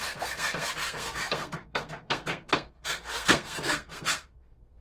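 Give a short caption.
Hand tool scraping through wood in quick, repeated back-and-forth strokes, stopping and starting several times.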